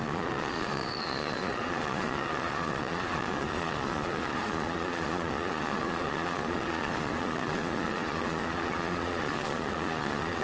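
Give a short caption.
A long freight train of tank wagons running past at speed: a steady, loud rumble of wheels on the rails with a thin, steady high wheel squeal over it and a couple of brief higher squeaks.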